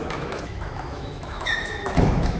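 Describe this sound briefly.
Table tennis balls being struck, sharp clicks and short high pings off bats and table, coming in quick runs with pauses between rallies. Voices can be heard in the background.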